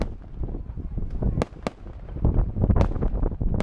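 Fireworks display: aerial shells bursting with several sharp bangs and crackles over a steady low rumble.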